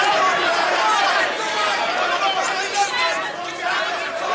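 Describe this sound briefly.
Boxing crowd in a large hall, many voices shouting and calling out at once in a steady, overlapping din.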